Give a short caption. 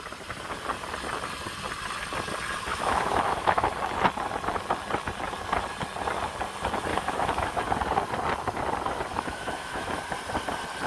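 Honda Dio AF68 scooter's air-cooled four-stroke engine running steadily while riding at around 20 to 30 km/h.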